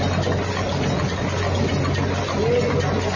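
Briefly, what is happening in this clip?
Steady factory machinery running: an even mechanical noise over a constant low hum, with no distinct strokes or impacts.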